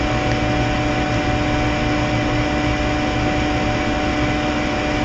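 Steady background hiss with a faint electrical hum: the room tone and microphone noise of a home recording, with no other events.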